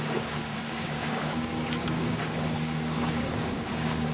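Wind and water rushing past a small sailing trimaran under way, a steady noise with the hiss of the bow wave through choppy water, over a low steady hum.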